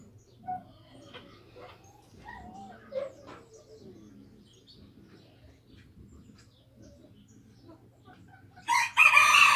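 Rooster crowing once, loud and about a second long, near the end, after several seconds of only faint soft sounds.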